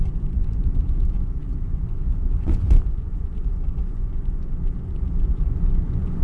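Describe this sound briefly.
Steady low rumble of a car's engine and tyres on the road, heard from inside the moving car's cabin.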